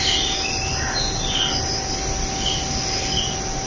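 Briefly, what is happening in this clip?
Insects trilling steadily at a high pitch.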